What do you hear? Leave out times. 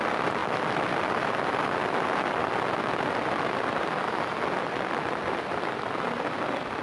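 Heavy rain falling on floodwater.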